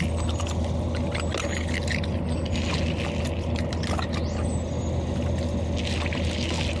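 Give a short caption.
Great Pyrenees dog licking and lapping at wet ice in a bowl, with scattered sharp clicks of ice cubes knocking and shifting.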